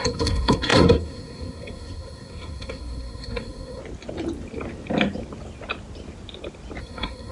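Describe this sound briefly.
A person chewing a barbecue-sauced chicken wing: quiet, scattered wet mouth clicks.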